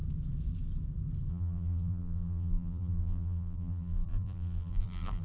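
Steady low rumble of engine and road noise inside a moving vehicle's cabin.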